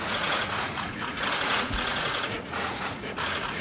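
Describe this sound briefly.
Many camera shutters clicking rapidly and continuously, overlapping in a dense irregular rattle that eases off briefly a little before the midpoint.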